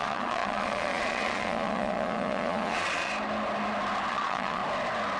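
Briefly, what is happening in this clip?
Chevrolet Silverado High Country's Duramax diesel engine held at high revs while the rear tires spin and squeal in a smoky burnout, loud and unbroken.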